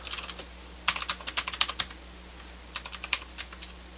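Typing on a computer keyboard: quick runs of keystrokes in three short bursts with brief pauses between them, over a steady low hum.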